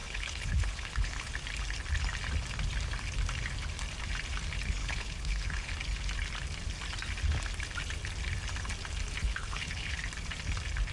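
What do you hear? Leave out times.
Mint and onion pakoras deep-frying in hot oil.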